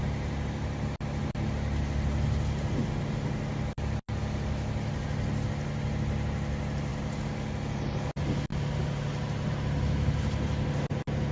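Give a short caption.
A fishing boat's engine running steadily, a constant drone, with a few very brief gaps.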